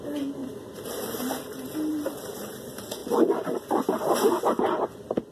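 A wet slime mixture being stirred in a bowl, with a quick run of short stirring and scraping strokes in the second half.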